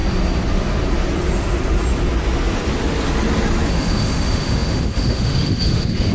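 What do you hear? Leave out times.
Intermodal container freight train rolling past behind a class 37000 electric locomotive, with a steady rumble of wheels on rail.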